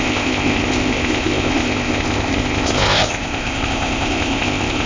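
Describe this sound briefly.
Tractor diesel engine idling steadily.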